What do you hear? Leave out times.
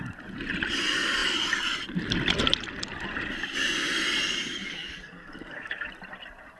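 Scuba diver breathing through a regulator underwater: hissing inhalations alternate with rushing, gurgling bursts of exhaled bubbles, about three breaths.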